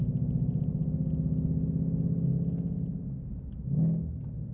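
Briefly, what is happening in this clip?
2020 Shelby GT500's supercharged 5.2-litre V8 pulling under acceleration, heard from inside the cabin with the exhaust in its loud mode.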